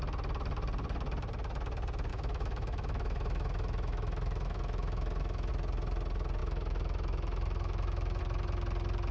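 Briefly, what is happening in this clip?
1959 Fordson Power Major's 3.6-litre four-cylinder diesel engine running steadily under load as it pulls a three-furrow mounted plough through the soil.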